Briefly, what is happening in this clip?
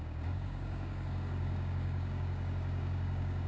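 Caterpillar 416D backhoe loader's four-cylinder diesel engine running steadily while the backhoe boom and bucket are worked hydraulically.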